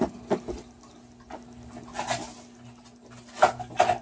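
Pit bull whining a few short times, wanting to be let into the room, with light clicks and knocks from small items being handled. Two of the whines come close together near the end.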